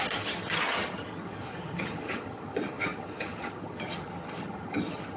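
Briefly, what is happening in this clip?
Metal fork stirring and scraping a flour and panko breadcrumb mix in a ceramic bowl.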